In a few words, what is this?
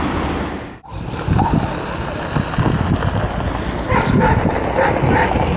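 diesel locomotive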